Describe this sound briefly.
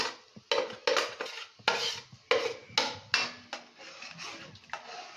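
A metal spoon clinking and scraping against a blender jug and a metal cooking pot as blended oats are scraped out and stirred into hot water, in irregular knocks and scrapes.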